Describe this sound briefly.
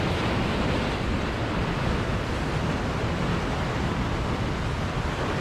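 Ocean surf breaking and surging against a rocky shore, a steady rush of water.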